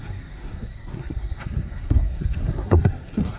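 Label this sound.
knocking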